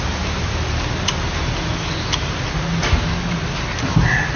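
A man chewing crispy fried chicken wings, with a few sharp mouth clicks and smacks about a second apart over a steady low hum. Near the end a rooster starts to crow.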